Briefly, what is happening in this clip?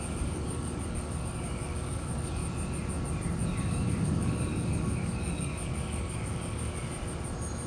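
Outdoor backyard ambience.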